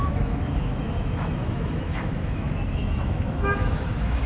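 Busy street traffic: a steady low rumble of engines, with a vehicle horn honking briefly near the end and fainter horns in the background.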